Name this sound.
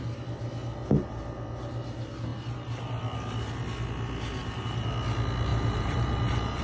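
hum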